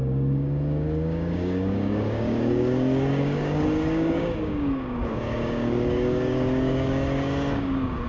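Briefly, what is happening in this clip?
Car engine accelerating hard.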